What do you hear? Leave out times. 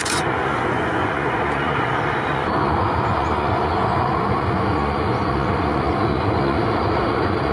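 Airbus A320-214's CFM56 jet engines running at taxi power, a steady rushing hum.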